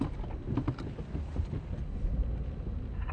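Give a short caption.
Steady low rumble with scattered light clicks and taps.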